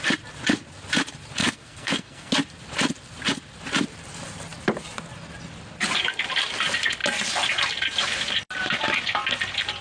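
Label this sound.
cooking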